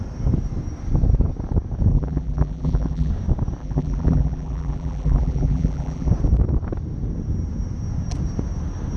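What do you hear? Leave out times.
Wind buffeting the microphone and tyre rumble from a Gotway electric unicycle riding over pavement, loud and gusty, with a thin steady high-pitched whine throughout.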